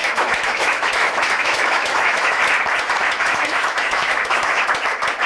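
Applause from a roomful of people: many hands clapping at once in a dense, steady patter.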